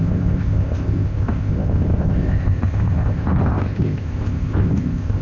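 Storm wind buffeting the microphone: a loud, steady, deep rumble that swells briefly about three seconds in.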